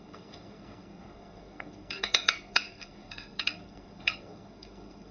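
Metal spatula clinking against a ceramic serving plate and a glass baking dish while slices are lifted out and set down: a quick run of sharp, ringing clinks in the middle, then quiet handling.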